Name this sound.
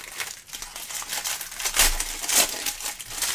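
card pack wrapper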